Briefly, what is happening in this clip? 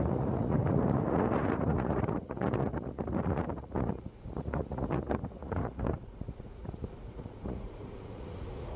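Wind rushing over the microphone of a camera held at the open window of a moving car.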